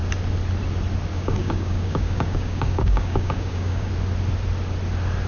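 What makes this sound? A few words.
computer keyboard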